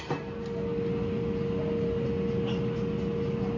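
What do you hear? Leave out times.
A couple of light metal clinks.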